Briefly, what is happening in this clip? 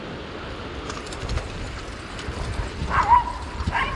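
Wind rushing on the microphone over the rattle of a bicycle crossing brick pavement.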